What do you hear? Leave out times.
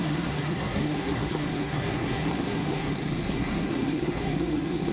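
BMW F 850 GS motorcycle's parallel-twin engine running under way on a gravel road, with tyre noise on the loose stones.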